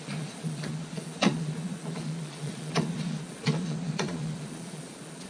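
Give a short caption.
A handful of sharp wooden knocks and clicks as a small wooden workpiece is handled and set against a drill press table and fence.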